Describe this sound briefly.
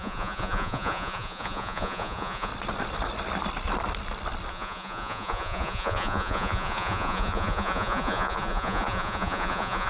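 Mountain bike riding down a rocky singletrack, heard from on board: tyres crunching over stones, with the frame and chain rattling and knocking sharply and often, over a low rumble.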